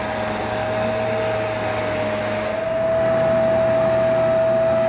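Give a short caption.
Bissell PowerClean compact carpet washer running while it is worked over the carpet.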